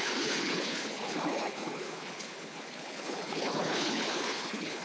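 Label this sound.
waves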